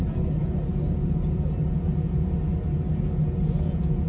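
Airbus A320-200 cabin noise while taxiing: a steady low rumble of the engines at taxi power, with a few constant hums over it.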